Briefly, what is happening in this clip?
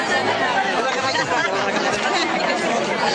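Crowd chatter: many people talking at once close by, a steady babble of overlapping voices with no single speaker standing out.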